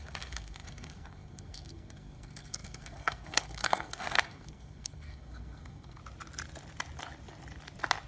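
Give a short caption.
Utility knife blade shaving and cutting into a bar of soap, with crisp crunching and crinkling as shavings break off, coming in irregular clusters of quick strokes.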